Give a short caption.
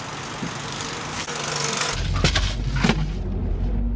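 Street ambience with traffic going by, the background noise shifting abruptly several times.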